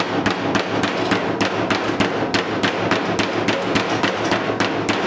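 Square-headed metal meat mallet pounding a raw snow goose breast on a cutting board to tenderize it: rapid, even blows, about four to five a second.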